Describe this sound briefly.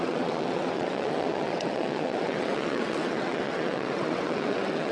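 Creek water rushing steadily over a small rocky cascade, a loud, even rush.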